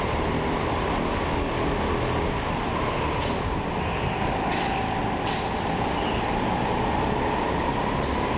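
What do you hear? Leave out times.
Indoor kart's motor running hard through a race lap heard from on board.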